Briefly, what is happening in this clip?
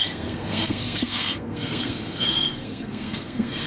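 Steam locomotive: an even steam hiss.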